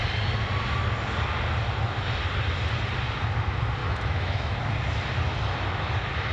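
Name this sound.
jet engine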